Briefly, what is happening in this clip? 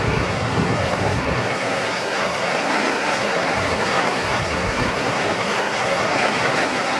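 Steady rushing noise of a Plasser & Theurer track-maintenance train at work.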